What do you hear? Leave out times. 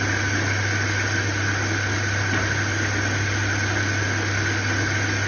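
Front-loading washing machine running mid-wash: a steady motor hum with a thin whine over water washing around the drum.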